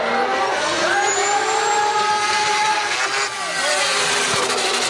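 Drift cars' engines revving hard as two cars slide sideways in tandem, the pitch climbing and dropping with the throttle, over a steady hiss of tyre noise.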